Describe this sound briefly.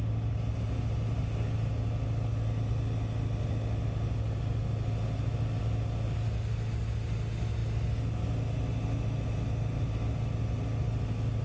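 Piston engine and propeller of a Savage taildragger ultralight in flight, heard from inside the cockpit: a steady drone over wind rush.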